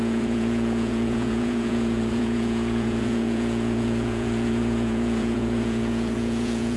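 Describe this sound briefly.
Outboard motor of a small boat running at a steady cruising speed, a constant drone, with water rushing past the hull.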